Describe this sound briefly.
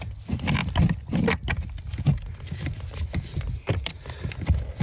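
Irregular knocking, tapping and rubbing as gloved hands work on the plastic clutch pedal assembly and its fittings under a car dashboard, close to the microphone.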